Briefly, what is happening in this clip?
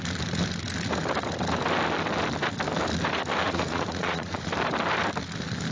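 Wind buffeting the microphone of a phone mounted on a mountain bike riding a gravel dirt road, with a steady low rumble and frequent short knocks and rattles as the bike jolts over bumps.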